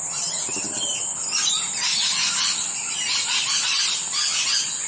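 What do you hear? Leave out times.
Parrots chirping: many short, high chirps and calls in quick succession.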